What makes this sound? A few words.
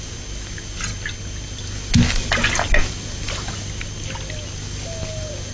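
knock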